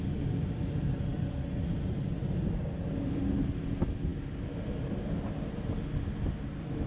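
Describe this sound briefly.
2014 Takeuchi TB1140 excavator's diesel engine running steadily under hydraulic load as the house swings and the boom and bucket work. A few short, sharp clanks come through it.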